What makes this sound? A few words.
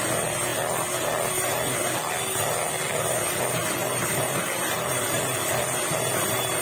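hand mixer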